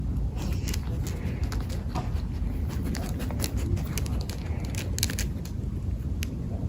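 Husky sniffing along the pavement: short, faint sniffs and small ticks scattered through, over a steady low rumble.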